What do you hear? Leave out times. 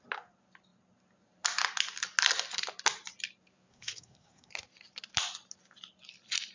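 Plastic and foil wrapping of a Kinder Joy toy capsule crinkling and tearing as it is unwrapped by hand, in short bursts with pauses.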